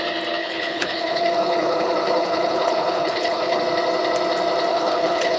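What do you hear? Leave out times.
Wheeler-Rex 6590 gear-driven pipe threading machine running at slow speed, a steady machine whine with several held tones.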